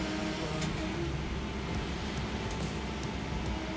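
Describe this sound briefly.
Excavator's diesel engine running steadily as it lowers a heavy plastic septic tank on lifting straps.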